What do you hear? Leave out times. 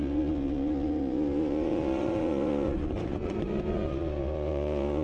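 Onboard sound of a racing superbike's engine at full race pace. The note drops as the rider brakes and shifts down into corners and climbs again under hard acceleration out of them. This happens several times.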